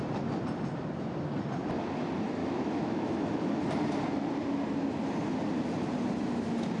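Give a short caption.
DART electric commuter train (8100-class electric multiple unit) running on the rails: a steady rumble.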